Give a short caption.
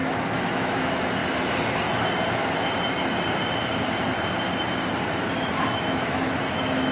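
Taiwan Railways DR3100 diesel multiple unit rolling slowly alongside the platform as it brakes to a stop.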